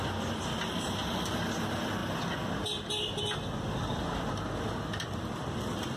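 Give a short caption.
Steady road-traffic noise from passing motor vehicles.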